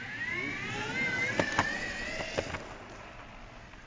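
Belt-drive electric skateboard pulling away: the motor whine rises in pitch for about two seconds as it accelerates, then levels off and fades, with a few sharp clicks in the middle.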